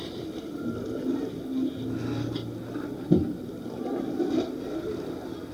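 Steady low rumble of outdoor background noise, with one short knock about three seconds in.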